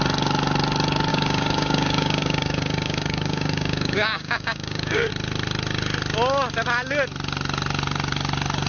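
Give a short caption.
Single-cylinder diesel engine of a two-wheel walking tractor running steadily under load as it puddles a flooded rice paddy, with a fast, even beat.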